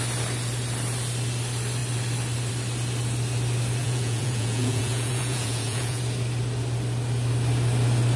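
Handheld disinfectant fogger spraying a mist of antibacterial disinfectant: a steady hiss over a low hum, easing slightly about two thirds of the way in.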